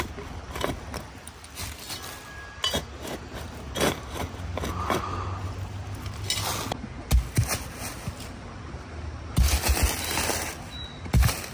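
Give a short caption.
Scattered clinks and knocks of kitchenware as food is prepared.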